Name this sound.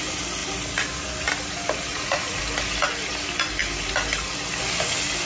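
frying food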